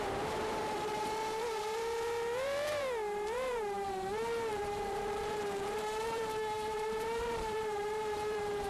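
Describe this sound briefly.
The FPV quadcopter's four Cobra 2204 2300KV brushless motors spinning HQProp 4x4.5 propellers, a steady whine that rises and dips with throttle changes in flight.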